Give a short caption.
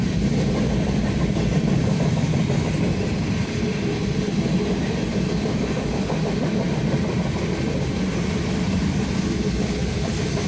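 Freight cars rolling past at a steady speed: a continuous rumble and clatter of steel wheels on the rails.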